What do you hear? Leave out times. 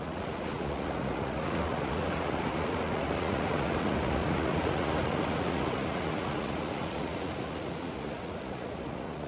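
Ocean surf: waves breaking and washing up the shore as a continuous rushing that swells and eases slowly.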